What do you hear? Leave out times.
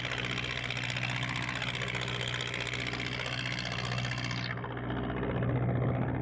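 A small wooden cargo boat's Mitsubishi 4D31 four-cylinder diesel engine running steadily under way, a constant low drone, with water rushing and splashing along the hull.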